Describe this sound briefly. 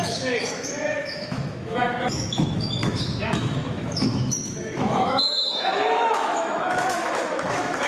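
A basketball being dribbled and bouncing on a hardwood gym floor during full-court play, with players' shouts mixed in, echoing in a large gym.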